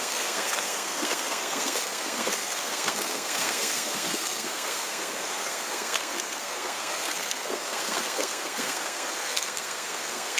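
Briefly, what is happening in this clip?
Fast, shallow river water rushing over rapids: a loud, steady wash, with small splashes here and there.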